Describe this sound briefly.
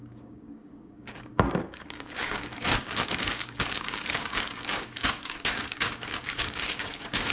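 A plastic zip-top bag crinkling and rustling as it is shaken and squeezed, working catfish pieces around in hot sauce inside.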